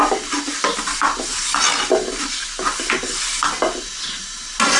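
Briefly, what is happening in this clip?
Long, thin wooden rolling pin working a sheet of flatbread dough on a cloth: quick, irregular clacks and taps as it is rolled and lifted.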